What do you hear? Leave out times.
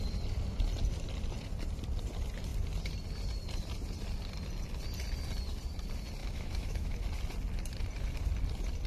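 Footsteps crunching steadily on a gravel and sand courtyard while walking, over a low wind rumble on the microphone. Short high chirps come through now and then.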